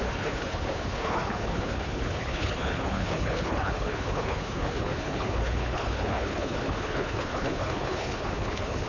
Monastiraki Plaza Athens, Greece - street sounds in the plaza